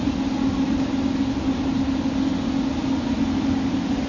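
Steady indoor hum with one constant low tone over a rough low rumble, typical of a shopping cart rolling on a concrete warehouse floor against the store's air-handling noise.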